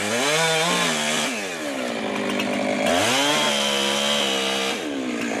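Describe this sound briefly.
Gasoline chainsaw cutting into a rotted tree trunk, its engine pitch dropping and rising again and again as the chain bogs down in the wood and frees up.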